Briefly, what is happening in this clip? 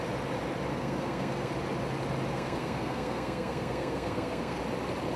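A boat's engine running steadily as the boat moves through the water, with the rush of water along the hull.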